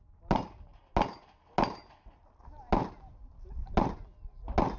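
Six shots from a Limited-division competition pistol: three about two-thirds of a second apart, then three about a second apart, each a sharp crack with a short ring after it.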